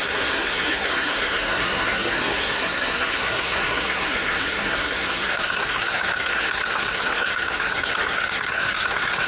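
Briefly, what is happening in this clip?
Vertical band sawmill running and cutting through a teak log, a steady mechanical drone.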